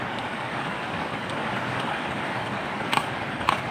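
Steady hissing background noise, with a few sharp clicks and knocks near the end as a plastic bowl is handled and lifted.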